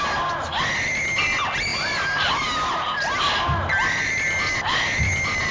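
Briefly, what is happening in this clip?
Several young people screaming in fright, overlapping high-pitched screams over and over as they flee.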